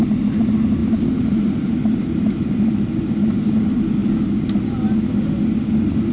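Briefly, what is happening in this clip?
Steady airliner cabin noise while taxiing: a constant low engine hum.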